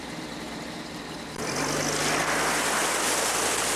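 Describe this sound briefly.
ARO off-road vehicle's engine running at low speed.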